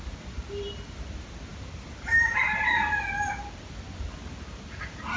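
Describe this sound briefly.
A rooster crowing faintly in the background.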